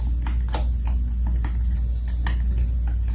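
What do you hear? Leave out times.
Scattered light clicks and taps of a small hand tool working on a Homelite chainsaw's engine, over a steady low hum.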